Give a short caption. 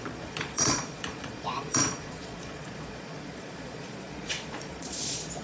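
Metal ladle stirring chunks of pork and potato in a cooking pot, scraping and knocking against the pot.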